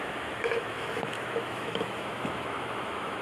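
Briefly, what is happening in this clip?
Steady rushing background noise.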